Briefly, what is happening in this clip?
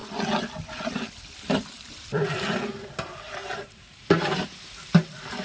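Long metal ladle stirring and scraping diced carrot and shallots around a large aluminium pot over a steady sizzle of frying, with several sharp knocks of the ladle against the pot.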